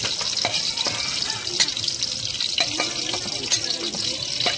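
Hard-boiled eggs frying in hot oil in a nonstick kadai, a steady hiss broken by about five sharp clicks roughly a second apart.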